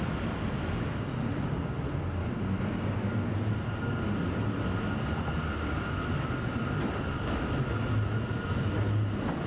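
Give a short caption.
New York City Subway R179 train running on the elevated steel structure and coming into a station.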